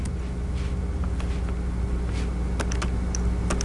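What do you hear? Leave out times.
Scattered light clicks and scratchy rubbing from a laptop being worked by hand, its keys and trackpad, over a steady low room hum.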